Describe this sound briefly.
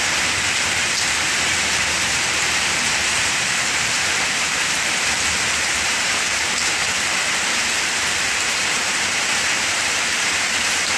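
Steady rain falling on banana plants, pattering on their broad leaves.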